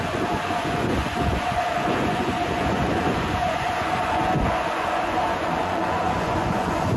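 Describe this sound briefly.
Sapporo Tozai Line 8000-series rubber-tyred subway train pulling out of the station.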